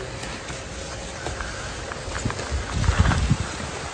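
Skis sliding and scraping on packed, groomed snow, with a few faint clicks. About three seconds in, a louder low rumble of wind on the microphone.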